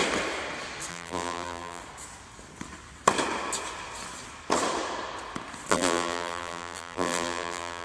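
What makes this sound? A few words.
tennis ball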